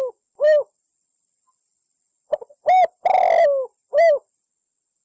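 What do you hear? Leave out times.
Spotted dove (tekukur) cooing, played as a bird-lure call.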